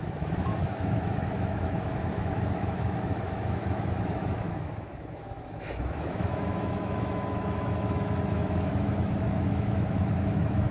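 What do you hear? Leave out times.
Hitachi excavator's diesel engine running steadily.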